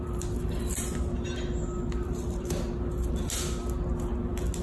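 Small foil wet-wipe sachet being crinkled and torn open by hand: light crackling with two sharp snaps, about half a second in and again past halfway.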